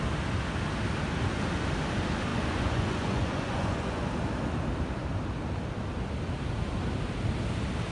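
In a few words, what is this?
ocean waves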